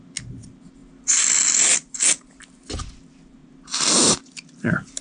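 Aerosol contact cleaner (MG Chemicals ElectroSolve) sprayed through its red extension straw into a small brass generator carburetor part, flushing dirt from its fine passage: a loud hiss of about half a second starting one and a half seconds in, a short one right after, and another near four seconds.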